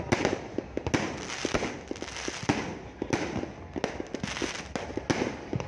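Fireworks going off in a dense, irregular barrage: rapid bangs one after another with crackling between them, from many shells bursting at once.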